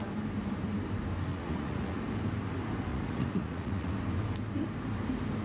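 Steady low background rumble with no clear speech, and one brief faint click about three quarters of the way through.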